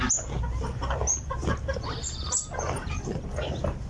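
A camel chewing a mouthful of bell pepper, with irregular wet crunches, the loudest at about a third of a second in and again about a second later. Short high bird chirps and clucking sound in the background.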